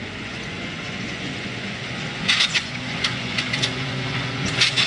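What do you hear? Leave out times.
Case Puma tractor's diesel engine running steadily while pulling a reversible plough.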